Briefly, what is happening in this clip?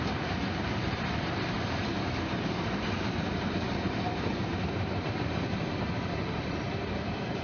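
Freight cars rolling past close by.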